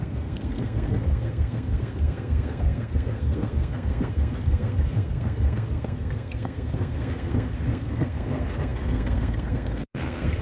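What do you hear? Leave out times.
Rock crusher running and crushing stone: a steady heavy clatter with a dense low pulsing underneath.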